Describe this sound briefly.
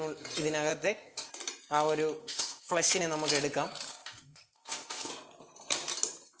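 Steel ladle and spoon clinking and scraping against an aluminium pot as a whole oyster in its shell is turned in shallow water.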